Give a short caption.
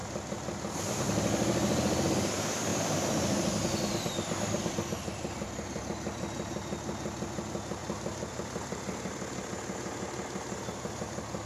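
Caterpillar 3306DI turbocharged 10.5-litre six-cylinder diesel engine idling steadily.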